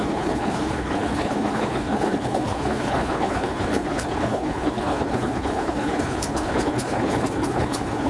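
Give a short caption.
Patrol car's engine, tyres and wind heard from inside the cabin at highway speed.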